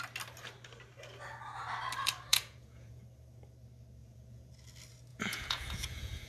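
Plastic Lego bricks clicking and rattling as a large deck section of a brick-built ship is lifted off by hand and moved aside, with a sharp click about two and a half seconds in.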